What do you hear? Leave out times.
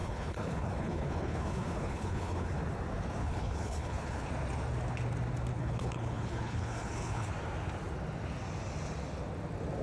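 Low, steady rumble of road traffic and motor-vehicle engines.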